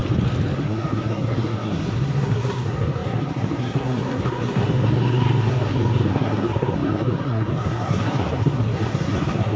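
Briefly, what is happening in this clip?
Busy city street traffic: motorcycle and other vehicle engines running and passing.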